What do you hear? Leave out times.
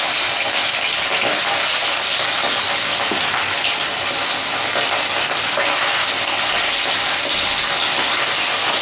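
Pomfret fish sizzling as it fries in hot oil in a steel kadai.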